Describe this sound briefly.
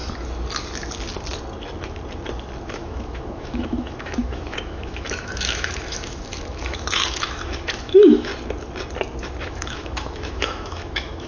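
Close-miked eating of fried chicken wings: chewing and biting with many small wet mouth clicks as meat is pulled off the bone.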